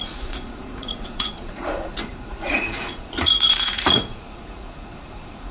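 Glass Ramune bottles clinking as they are handled: a few single clinks, then a loud cluster of ringing clinks and rattling about three and a half seconds in.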